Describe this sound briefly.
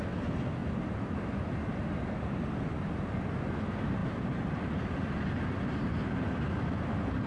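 BNSF freight train rolling through a grade crossing, its cars running past with a steady, continuous rumble.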